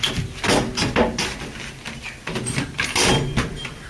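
A pleated air filter being pushed into the sheet-metal filter slot of an air handler. There are several sharp knocks and scrapes of its frame against the metal, the loudest under a second in and again about three seconds in.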